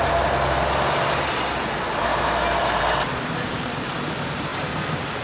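City street traffic noise with the deep rumble of a heavy vehicle's engine; the sound changes abruptly about two and a half seconds in and the rumble drops away.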